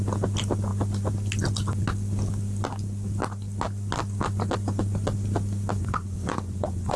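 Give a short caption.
Close-miked crunching and chewing of a white chalky block.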